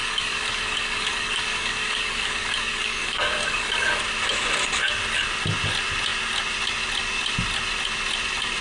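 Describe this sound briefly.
Antique officer's carriage alarm clock movement running: its balance-wheel escapement ticking rapidly and evenly.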